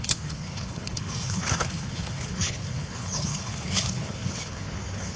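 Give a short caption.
Outdoor ambience.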